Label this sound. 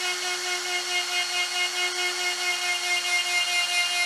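die grinder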